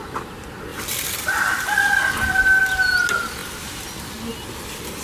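A rooster crows once, a long held call about one and a half seconds in. Under it, the hiss of a hand-pump garden pressure sprayer misting, ending with a click near the end of the crow.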